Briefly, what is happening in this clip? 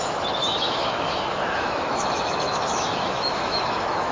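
Small birds chirping and trilling, with many short high calls scattered throughout, over a steady background hiss.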